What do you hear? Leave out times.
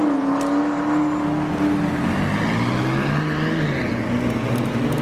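McLaren supercars' twin-turbo V8 engines accelerating away one after another. The engine note climbs, drops at each upshift and climbs again, over and over as successive cars pull off.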